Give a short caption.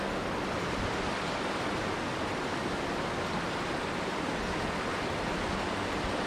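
Mountain stream water rushing over rocks and small cascades: a steady, even rush of water.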